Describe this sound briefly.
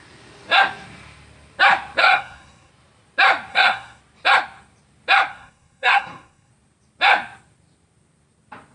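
Small dog barking over and over.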